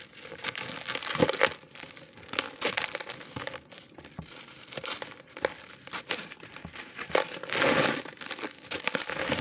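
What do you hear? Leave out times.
Hands crumbling and squeezing a dry, dusty block of pressed powder, with crumbs falling into a plastic tub: irregular, crisp crunching and crackling that keeps going, with a few louder crunches.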